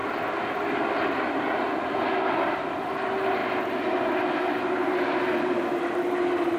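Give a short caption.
Airbus A330-200 twin-engine jet airliner on landing approach passing close overhead: a steady rushing engine noise with a whining tone that slowly falls in pitch as it goes by.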